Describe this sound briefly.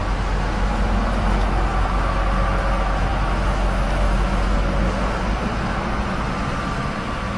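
Steady road and engine noise heard from inside a moving vehicle's cabin.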